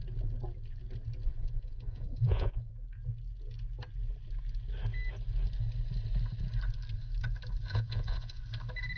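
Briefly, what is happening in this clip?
Underwater rumble of water moving against the camera, with scattered clicks and knocks, while an underwater metal detector sounds a steady high beep.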